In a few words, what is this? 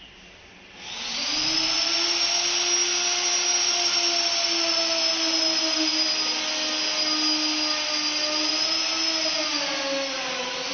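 electric motor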